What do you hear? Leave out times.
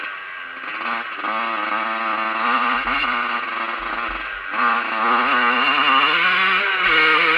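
Dirt bike engine revving up and down under way.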